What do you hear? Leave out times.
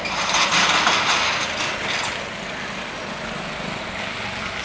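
A vehicle passing.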